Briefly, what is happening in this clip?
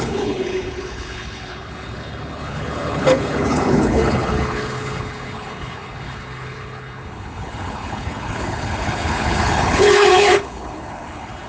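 Semi trucks passing at road speed.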